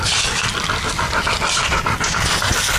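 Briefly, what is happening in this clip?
A dog panting close to the microphone.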